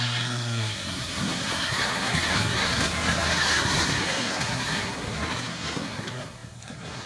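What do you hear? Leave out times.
Chevrolet Silverado plow truck's engine running under load as it pushes snow, with the steel plow blade scraping across icy concrete.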